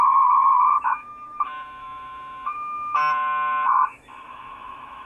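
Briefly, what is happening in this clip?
Dial-up modems handshaking as the server's modem answers the call.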